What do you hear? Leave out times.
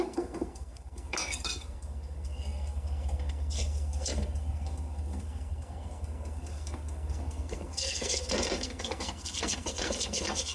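Floured chicken wings being moved around in an air fryer basket: scattered light clinks and scrapes against the basket, over a low steady hum.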